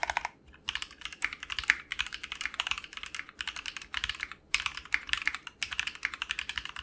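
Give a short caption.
Fast, continuous typing on a mechanical keyboard in a tray-mount aluminium 60% case damped with a silicone mold and nylon screws.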